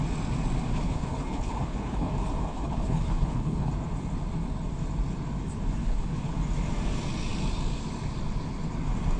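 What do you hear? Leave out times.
Steady road noise inside a moving car's cabin: a low rumble of engine and tyres on the bridge deck.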